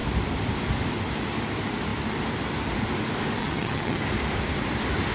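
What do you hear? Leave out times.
Ocean surf breaking on a sandy beach, a steady wash of noise, with wind buffeting the microphone.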